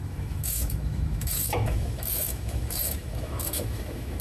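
Hand ratchet wrench clicking in a run of strokes, about one every half second to second, as it turns a brake caliper hex bolt on a pickup's front brake.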